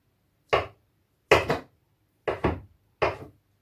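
Knife chopping boiled egg on a wooden cutting board: about five short, sharp chops, roughly one a second and unevenly spaced, a couple of them doubled.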